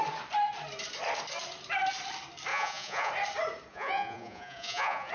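A young Dobermann puppy giving repeated high-pitched barks and yips while tugging on a rope toy.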